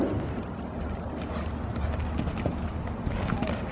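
A horse cantering on a sand arena, its hoofbeats soft and irregular, over a steady low rumble.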